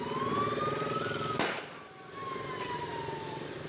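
Motorcycle engines running, with a whine that rises for about a second and a half and then slowly falls. Two sharp cracks come through, one midway and one near the end.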